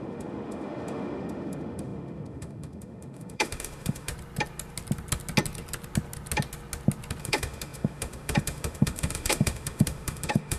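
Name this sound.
computer keyboard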